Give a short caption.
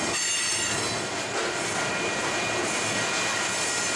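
Freight train of tank cars and hoppers rolling past at steady speed, its wheels rumbling on the rails.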